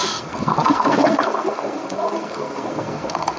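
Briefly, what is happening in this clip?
Scuba diver breathing through a regulator, heard underwater.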